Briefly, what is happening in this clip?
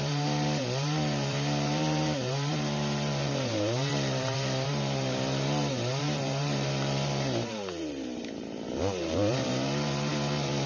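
New Newwest two-stroke chainsaw with a 22-inch bar running at high revs, cutting into the hard trunk of a sonokeling (Indian rosewood) tree.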